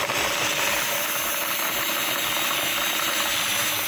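Cordless drill driving a grain mill, steadily crushing Pilsner malt: the motor's whir mixed with the rattling grind of grain going through the mill.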